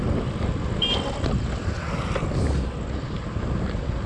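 Wind buffeting the microphone and a steady low rumble of bicycle tyres rolling on a paved road. A brief high chirp comes about half a second in, and a sharp click near the end.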